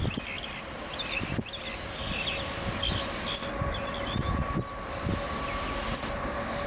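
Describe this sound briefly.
WAG-9 class electric locomotive approaching with a container train.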